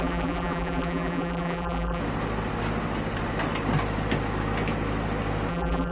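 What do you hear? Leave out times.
Komatsu mini excavator's diesel engine running steadily as the boom and bucket are worked.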